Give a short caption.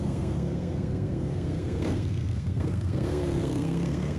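A group of motorcycles, dirt bikes among them, riding past one after another close by, engines rising and falling in pitch as each goes by.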